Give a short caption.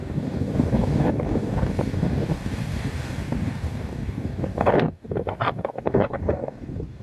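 Gusty wind buffeting a phone's microphone over surf breaking on a beach.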